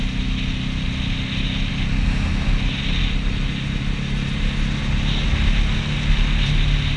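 Motorcycle engine running steadily at cruising speed, with wind noise over it.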